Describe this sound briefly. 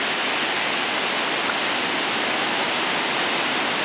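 Water spilling over the overflow spillway of a concrete gravity dam during a release, a loud, steady rushing.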